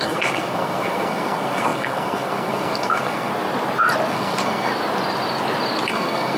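Lake water lapping gently, with a few short drip-like plops over a steady hiss; the loudest plop comes about halfway through.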